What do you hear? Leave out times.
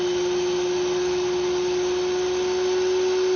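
Sliding compound miter saw running with a steady whine.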